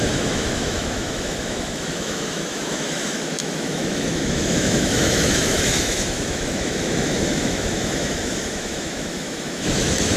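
Pacific surf breaking and washing over a rocky shoreline, swelling about halfway through. Wind rumbles on the microphone, stronger near the end, and there is a single sharp click about three and a half seconds in.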